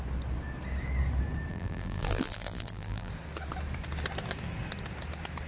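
A flock of domestic pigeons takes off about two seconds in, with a flurry of wing claps and flapping that carries on in scattered beats. Just before the take-off there is a thin high whistle-like tone that drops sharply in pitch. A low steady rumble runs underneath.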